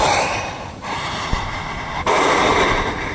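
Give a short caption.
A man breathing hard.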